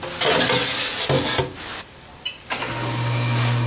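Metal freeze-dryer trays knocking against the rack as they are slid in, a few short clatters. After a brief silence, about three-quarters of the way through, a Harvest Right freeze dryer starts a steady low hum as it runs in its freezing stage.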